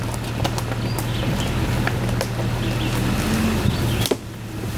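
Jeep Grand Cherokee engine running steadily at low speed off-road, with scattered clicks and knocks from the tyres and body working over sticks, stones and mud. The overall sound drops briefly about four seconds in.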